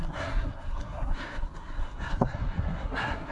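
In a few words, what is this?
breathing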